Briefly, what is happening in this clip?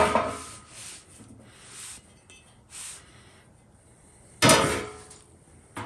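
A steel rear axle shaft being handled and wiped down with a rag on a steel-topped table.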